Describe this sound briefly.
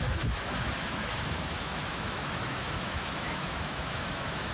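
Steady rain falling on city rooftops, an even hiss.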